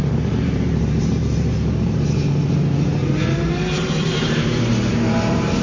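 Car engine running steadily close by, its revs rising slightly about three and a half seconds in.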